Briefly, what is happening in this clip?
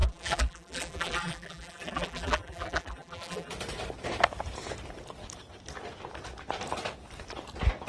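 A dog crunching dry kibble from a paper bowl, in quick runs of bites separated by quieter pauses.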